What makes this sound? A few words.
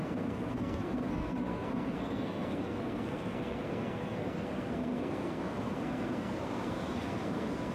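vehicle noise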